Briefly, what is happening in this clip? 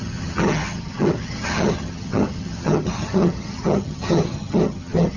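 Steam locomotive exhaust chuffing as the engine pulls away, the beats quickening steadily.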